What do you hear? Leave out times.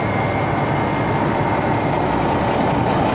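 Heavy truck engine idling steadily.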